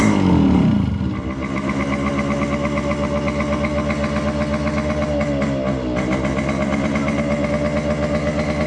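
Yamaha RX100's single-cylinder two-stroke engine, freshly started after standing for days: revved once, then idling with an even pulsing beat, with a small blip of the throttle about six seconds in and another rev starting near the end.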